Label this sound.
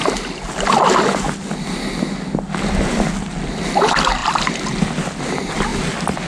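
splashing water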